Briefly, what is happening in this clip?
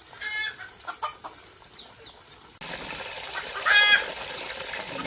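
Chickens clucking.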